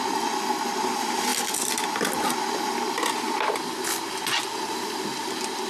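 Kitchen clatter: scattered short clicks and clinks of a knife on a cutting board and other utensils over a steady room hum, the sharpest click about three seconds in.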